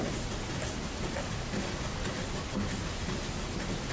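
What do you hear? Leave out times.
A few faint metallic clicks and taps as screws on a bandsaw's upper blade-guide assembly are turned by hand with a small hand tool.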